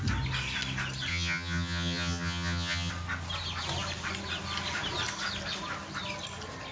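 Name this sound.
chicken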